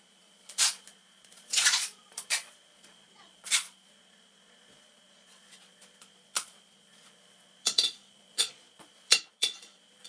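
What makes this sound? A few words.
kitchen utensils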